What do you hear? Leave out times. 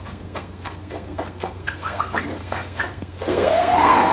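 Domestic cat on edge: faint clicks and scratchy sounds.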